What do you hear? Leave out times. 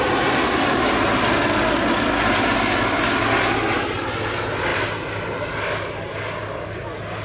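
Fairey Swordfish biplane's Bristol Pegasus nine-cylinder radial engine opening up to high power on the ground, loud and steady. After an abrupt cut, the biplane flies past with its engine and propeller note sweeping as it goes by.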